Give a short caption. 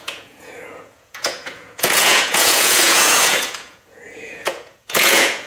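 Cordless DeWalt impact wrench hammering loose the cylinder-head bolts of a Toyota 4A-C engine, one bolt after another.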